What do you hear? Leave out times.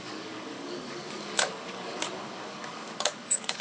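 Light, irregular clicks and taps as a metal square and a pencil are handled and set down on a plywood workbench while panels are marked out.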